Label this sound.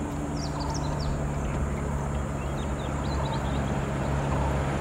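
birds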